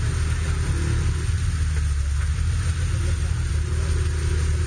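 Jeep Wrangler's engine idling with a steady low rumble.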